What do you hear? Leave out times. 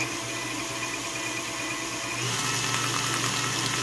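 KitchenAid Classic stand mixer running, its wire whip beating a cream cheese and condensed milk pie filling.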